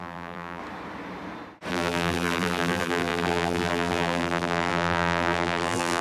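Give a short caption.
City street noise with traffic, in three clips joined by hard cuts.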